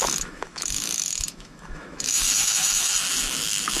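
A 6-weight fly reel's ratchet drag buzzing as a hooked carp pulls line off against a tight drag: two short runs, then a long steady run from about two seconds in.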